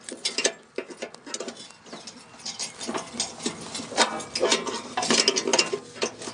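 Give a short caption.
Clinking and rattling of steel hitch pins, lynch pins and their chains, with knocks of metal on metal, as an implement is pinned onto a tractor's three-point hitch lower link arms.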